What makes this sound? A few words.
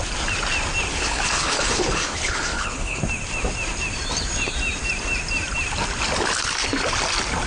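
fish splash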